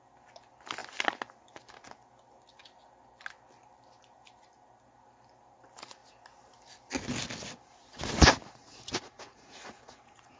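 Irregular rustling, crunching and knocking from handling close to the microphone. The loudest is a rub about seven seconds in, then a heavy thump about a second later.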